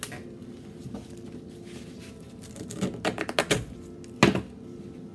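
Hand-press donut bath bomb mold clicking and knocking as its halves are fitted together and pressed by hand over powder, with a cluster of clicks about three seconds in and one sharp knock about four and a half seconds in. Before that, soft scraping as powder is gathered on paper.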